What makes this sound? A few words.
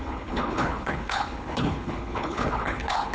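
table tennis ball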